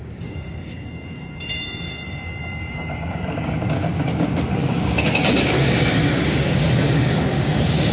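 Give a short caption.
Electric light rail train approaching and passing close by.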